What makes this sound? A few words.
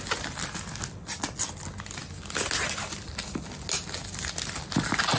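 plastic wrap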